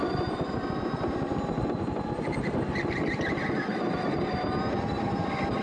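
Electric go-kart heard onboard: the motor's steady whine, slowly rising in pitch as the kart picks up speed, over a dense rumble of the kart on the track.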